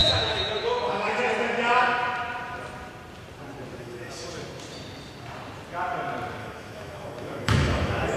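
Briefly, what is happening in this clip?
A basketball being dribbled and bounced on a hardwood court in a large, nearly empty hall, the bounces echoing.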